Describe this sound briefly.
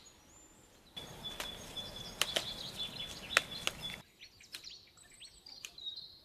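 Tea shoots snapped off the bush by hand: sharp clicks of breaking stems over leaf rustle, with birds chirping and whistling in the background.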